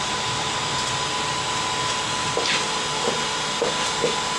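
3D printer running with its fans making a steady noise and a faint steady whine. In the second half come four short chirps from the stepper motors as the print head moves when the print is paused, the loudest about a second before the end.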